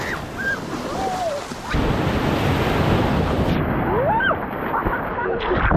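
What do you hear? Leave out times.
Ocean surf breaking and washing through foam, with wind buffeting the microphone.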